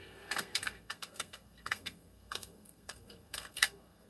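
Small metal parts of a gutted Abloy Exec disc-detainer lock being handled and set down on a parts tray: a dozen or so light, irregular clicks and taps, the loudest a little before the end.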